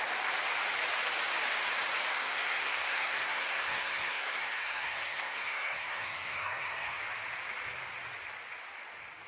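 Large audience applauding: a steady, dense clapping that slowly dies away over the second half.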